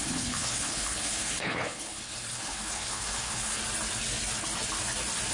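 Bathroom sink tap running with a steady rush of water, with a short louder noise just under two seconds in.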